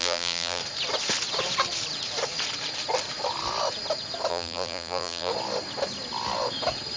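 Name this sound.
chicken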